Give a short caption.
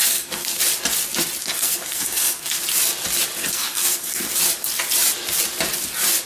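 Yeast dough, just worked with oil, being kneaded by hand on a countertop.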